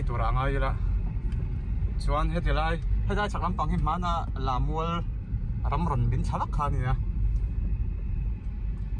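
Steady low rumble of a car in motion, heard from inside the cabin, with people talking over it for most of the time.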